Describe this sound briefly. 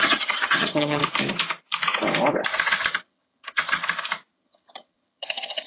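Fast typing on a computer keyboard, in quick runs of keystrokes broken by short pauses.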